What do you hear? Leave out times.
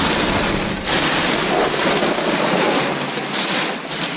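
Plastic bags and clear plastic wrapping crinkling and rustling as gloved hands dig through rubbish in a dumpster, with scattered knocks of items being moved.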